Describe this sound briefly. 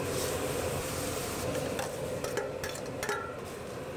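Wok cooking over a high-output gas burner. First, water boils in a wok.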